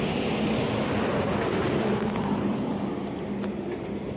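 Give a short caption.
Traffic passing over a road bridge.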